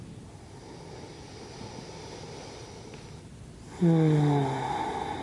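Soft breathing, then about four seconds in a long voiced sigh that falls in pitch and trails off into an exhale.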